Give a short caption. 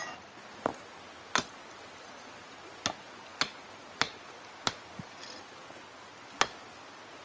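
Stone hammer striking hot iron as an axe head is forged.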